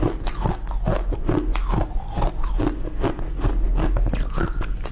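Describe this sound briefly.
Frozen shaved ice with passion fruit pulp being bitten and chewed close to a clip-on microphone: a dense, unbroken run of crisp crunches and crackles.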